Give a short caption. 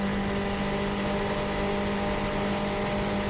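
Formula Vee race car's air-cooled Volkswagen flat-four engine heard from the cockpit, running at a steady high pitch near full throttle.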